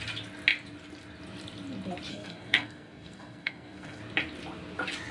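A hand squishing and turning raw chicken pieces in a wet spice-paste marinade in a steel bowl: squelching, with a handful of sharp wet smacks, the loudest about half a second in and near the middle. A faint steady hum runs underneath.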